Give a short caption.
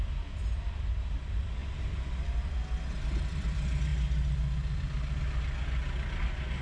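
Low, steady rumble of a car driving slowly, heard from inside the cabin.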